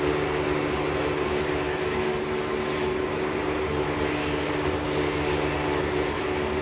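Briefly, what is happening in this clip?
Steady machine drone: a constant hum made of several fixed tones over an even hiss, with no change in speed or pitch.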